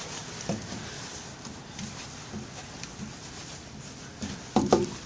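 Felt-tip marker rubbing and squeaking across a smooth wall in short strokes as a tag is written, with a louder cluster of strokes about four and a half seconds in.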